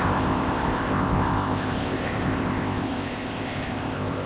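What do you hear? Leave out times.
Steady rushing outdoor noise of road traffic, with low wind rumble on a handheld phone's microphone.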